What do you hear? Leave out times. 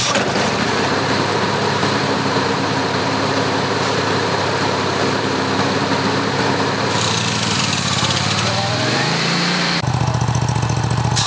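Spartan mower engine running steadily with the cutting deck's belt and pulleys, heard close under the deck, in several takes spliced together with abrupt jumps in the sound.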